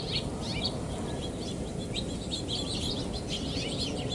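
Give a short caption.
Several songbirds chirping and calling, many short chirps and trills overlapping, over a steady low background rumble.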